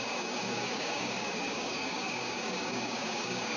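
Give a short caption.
Aircraft turbine engines running steadily: a loud rushing noise with a high, steady whine.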